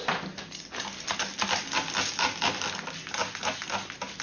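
Hand spray bottle misting orchid leaves: a rapid run of short spritzes, about three or four a second.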